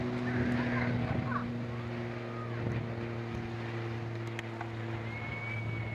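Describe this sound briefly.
A boat engine drones steadily, its pitch shifting slightly now and then, with wind on the microphone.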